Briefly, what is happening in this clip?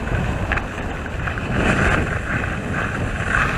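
Skis sliding and scraping over packed snow while wind rushes over a body-worn action camera's microphone: a steady rush that swells several times.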